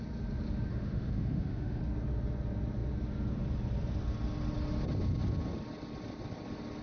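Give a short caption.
A ferry's engines drone steadily, heard from the open deck, with a low hum throughout.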